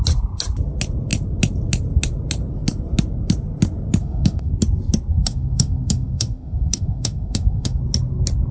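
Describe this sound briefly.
Tent stakes being tapped into stony ground.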